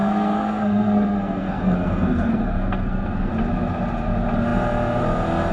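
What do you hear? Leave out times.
Alfa Romeo 156 GTA race car's 3.2-litre V6 engine under racing load, heard from inside the stripped cabin.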